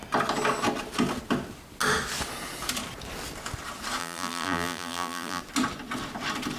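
Hand-tool work on a car's air-conditioning pipe fittings and clamp: scattered metal clicks and knocks, with a sharp clank about one and a half seconds in and another about four and a half seconds in.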